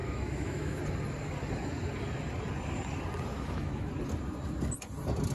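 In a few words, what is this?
engine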